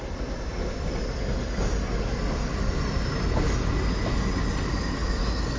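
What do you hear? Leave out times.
Passenger train wheels running on the track, heard from on board.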